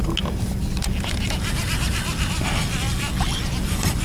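A steady low motor hum, with a single sharp click about a second in.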